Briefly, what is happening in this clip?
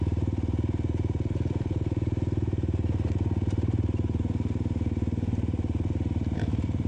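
Kawasaki KFX 450R's single-cylinder four-stroke engine running steadily under the rider.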